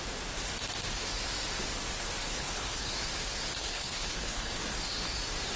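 Steady hiss from the recording microphone, with two quick pairs of computer mouse clicks, about half a second in and about three and a half seconds in: double-clicks opening folders in a file dialog.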